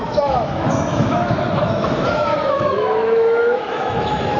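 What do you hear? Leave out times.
Basketball game sounds in a gym: a ball bouncing on the hardwood floor, sneakers squeaking, and players' and spectators' voices and shouts, all echoing in the large hall.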